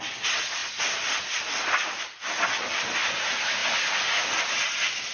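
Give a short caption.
Compressed-air blow gun on a shop air hose, blasting air through a dog's coat to blow the dirt off.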